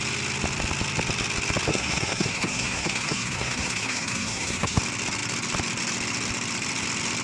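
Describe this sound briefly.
Twin Keith Black V8 engines of a modified pulling tractor idling, loud and steady, with an uneven run of frequent pops.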